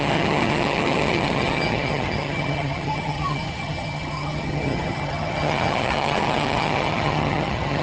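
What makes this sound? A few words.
ocean waves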